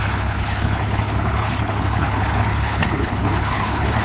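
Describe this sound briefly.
New Holland 3630 tractor's three-cylinder diesel engine running steadily under load as it works its front dozer blade through loose soil, growing gradually louder.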